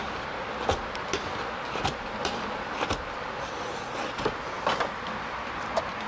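About ten short, sharp clicks and taps at irregular intervals, from a plastic hard-card squeegee working tint film down at the bottom edge of a door window and against the door frame, over a steady background hum.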